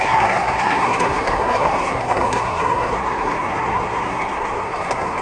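Small rail bike's wheels rolling along old railway track, a steady rolling rumble that eases off slightly over the seconds.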